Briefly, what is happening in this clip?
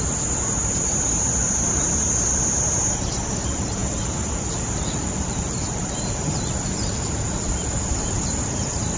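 A steady high-pitched insect chorus shrilling without a break, its pitch stepping slightly now and then, over a faint low rumble.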